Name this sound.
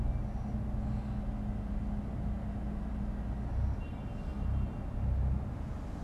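traffic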